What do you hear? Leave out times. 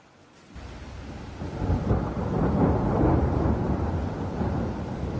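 Thunderstorm: steady heavy rain with two long rolls of thunder.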